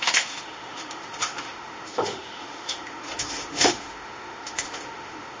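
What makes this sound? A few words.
hand tools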